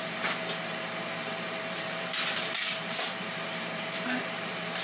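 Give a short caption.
Steady hum of a running kitchen appliance with a constant whine.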